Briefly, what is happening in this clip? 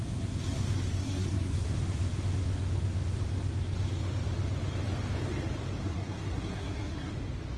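Canadian Pacific double-stack container freight train rolling past, with a steady rumble of wheels on rails.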